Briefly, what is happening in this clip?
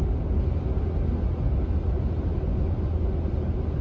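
Steady low rumble of a car travelling at freeway speed: tyre and road noise with engine and wind noise, even throughout.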